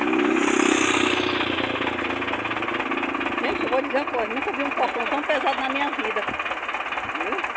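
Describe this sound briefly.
Small farm tractor's engine running with a steady knocking clatter.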